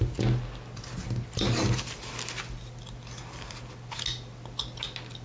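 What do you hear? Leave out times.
Carving knife slicing into a wooden block by hand, cutting up to a stop cut.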